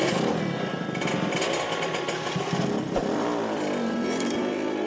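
Small trail motorcycle engines running while being ridden, a buzzing note whose pitch dips and rises again about three to four seconds in.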